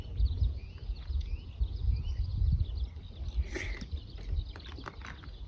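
Small birds chirping in short calls, over a low uneven rumble.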